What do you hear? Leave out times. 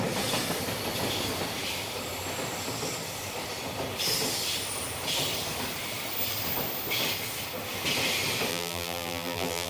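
JR Freight container train hauled by an EF210 electric locomotive passing close by: a continuous rumble and clatter of wheels over rail joints, with brief high-pitched wheel squeals.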